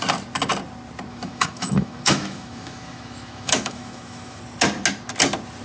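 Mechanical clicks and clunks of a Marantz 5220 cassette deck being loaded by hand: a cassette pushed into the holder and the cassette door shut with a sharp clack about two seconds in, then the deck's piano-key transport buttons clicking down several times near the end, starting playback.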